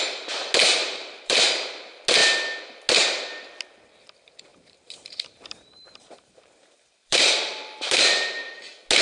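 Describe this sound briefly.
Rapid gunshots in three strings of about ten shots each, with pauses between the strings. Steel targets ring after many of the hits.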